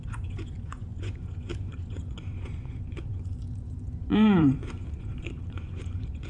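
Close-miked eating and chewing of a shrimp and vegetable stir fry, with many small wet mouth and spoon clicks. About four seconds in comes a short falling "mmm" of enjoyment.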